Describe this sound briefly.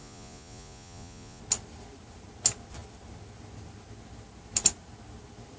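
Computer mouse button clicking.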